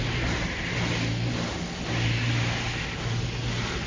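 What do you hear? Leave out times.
The water spray and spinning cloth brushes of an automatic tunnel car wash working over the car, heard from inside the closed cabin.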